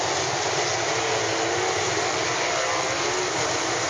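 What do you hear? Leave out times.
A pack of World of Outlaws sprint cars with unmuffled 410 cubic-inch methanol V8s running together at part throttle on the four-wide pace lap before the green flag. It is a dense, steady engine noise.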